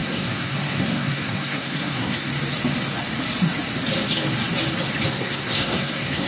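Kitchen faucet running hot water in a steady stream into the sink, with a few small knocks in the second half.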